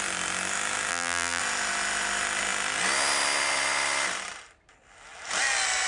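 Hyundai 20mm SDS Plus rotary hammer in hammer-plus-drilling mode boring into a wall. A loud run of about five seconds, a brief stop, then a second, shorter burst near the end.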